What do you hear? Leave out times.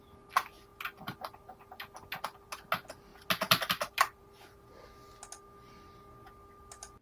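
Computer keyboard and mouse clicking: scattered key and button clicks.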